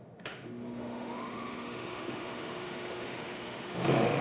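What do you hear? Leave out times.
Sherline milling machine spindle spinning a fly cutter across an aluminum block, a steady motor whine mixed with cutting noise.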